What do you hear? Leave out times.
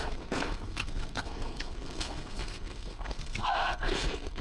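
Close-miked eating of braised pig's trotters: wet chewing, biting and lip smacks as skin and meat are pulled off the bone, with a constant run of sharp mouth clicks.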